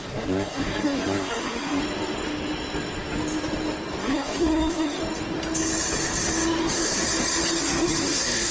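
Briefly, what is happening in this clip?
SJ X2000 electric train pulling out and gathering speed.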